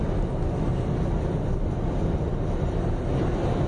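Steady road and engine noise of a car, heard from inside the cabin while it drives along a paved road.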